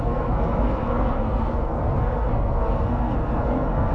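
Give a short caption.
Steady wind rush on the microphone and tyre noise on pavement from a bicycle rolling along a paved road, with a faint steady hum underneath.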